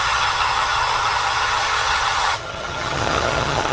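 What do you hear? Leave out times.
Benchtop belt sander running steadily, with a stainless steel spoon pressed against the sanding belt.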